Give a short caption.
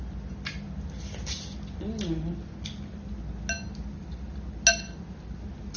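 Fingers picking through shrimp and shellfish in a glass bowl of sauce: soft wet squishes and scattered light clicks.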